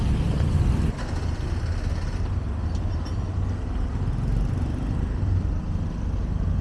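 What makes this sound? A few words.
traffic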